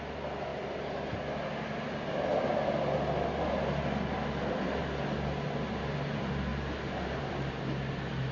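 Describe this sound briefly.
Bombardier Voyager diesel multiple unit passing, its underfloor diesel engines running with a steady low hum over rail noise.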